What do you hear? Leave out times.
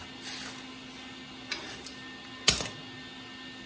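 A few scattered knocks and clinks of metal being handled at a trailer's axle and shock bracket.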